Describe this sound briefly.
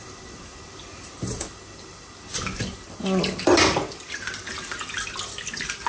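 Kitchen tap running into a steel bowl of water in a stainless steel sink while hands rinse pieces of raw fish, splashing.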